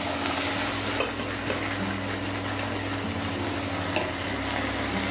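Chopped onion, spring onion and capsicum sizzling in hot oil in a non-stick wok, just after soy sauce has been poured in, while a silicone spatula stirs them. Two light knocks of the spatula against the pan come about half a second in and again near three and a half seconds in.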